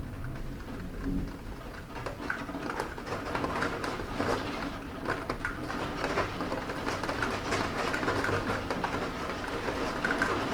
Soundscapes > Indoors
Thunder and Rain Indoors
Thunder then rain in an attic room. Recorded with Zoom H1n.